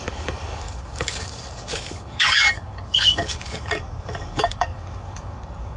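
Small handling noises: a run of light clicks and knocks, with a short rustling burst about two and a half seconds in as the loudest sound.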